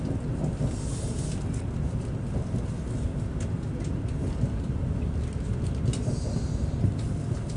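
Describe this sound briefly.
Steady low rumble of a Shinkansen train running on the rails, heard from inside a passenger car as it moves out of a station, with scattered faint clicks and two brief hisses.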